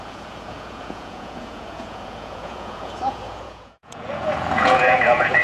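A fire engine's engine runs with a steady low hum. About three and a half seconds in, a cut brings a louder mix of several people's voices over the running engine.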